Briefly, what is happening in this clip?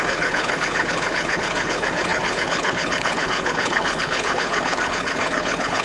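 Model vertical marine steam engine running on live steam: a steady, rapid hissing beat of exhaust steam.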